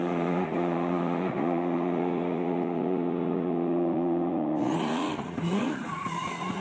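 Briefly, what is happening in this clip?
Datsun 240Z engine revving hard, its pitch climbing and dropping again and again.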